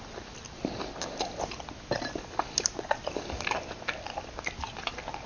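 A person chewing food close to the microphone: faint, irregular wet mouth clicks and smacks, a few a second, with one sharper click about two and a half seconds in.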